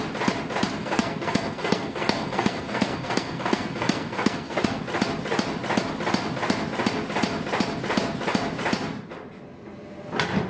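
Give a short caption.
An angle grinder cuts metal plate, its whine rising and falling with the load.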